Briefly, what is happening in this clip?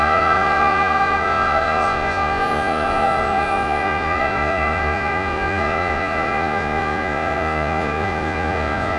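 A steady held tone with many overtones that slowly fades, over a background of street noise.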